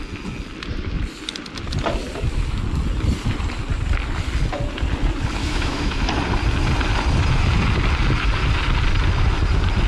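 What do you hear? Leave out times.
Mountain bike rolling fast down a dirt trail: wind buffeting the microphone over tyre noise.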